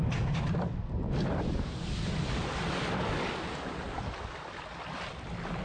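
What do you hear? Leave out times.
Sunkid Nautic Jet boat rumbling down its metal slide chute, with wind on the microphone.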